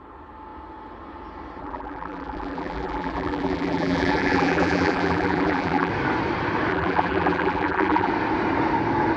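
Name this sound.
freight train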